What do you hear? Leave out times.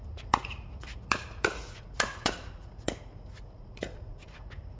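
Pickleball rally.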